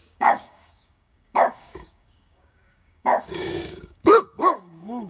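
Dogue de Bordeaux barking excitedly: deep single barks a second or more apart, then a rough growly bark. A quick pair of barks follows, and a wavering howl-like moan near the end.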